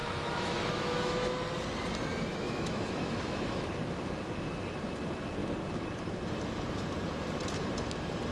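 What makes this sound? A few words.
jet airliner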